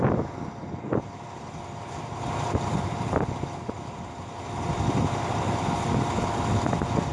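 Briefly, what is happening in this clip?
Diesel passenger train standing at the platform with its engine idling: a steady hum with two held tones over a rumble that rises and falls.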